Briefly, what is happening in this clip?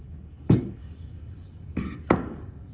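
Cookware clinking and knocking on a wooden board as pots, lids and a bowl are handled and set down, with about nine sharp knocks.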